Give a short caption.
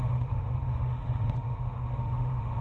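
Wind buffeting an action camera's microphone during a fast bicycle descent, a steady low rush, with the tyres' hum on the asphalt and a few faint ticks.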